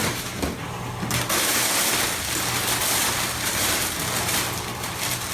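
Rustling and handling noise from a camera being moved about, with a loud rustle for about a second, a second in, and a few small knocks over a faint steady low hum.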